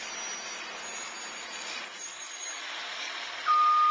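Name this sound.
backup alarm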